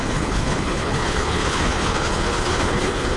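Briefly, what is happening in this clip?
Ducati Multistrada V2S's 937 cc V-twin pulling hard under acceleration in sport mode, heard through a loud, steady rush of wind and road noise at motorway speed.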